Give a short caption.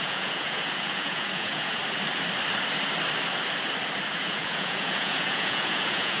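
Steady rush of floodwater flowing across a river crossing, mixed with the wash of a road train's trailer wheels churning through it as the trailers roll past.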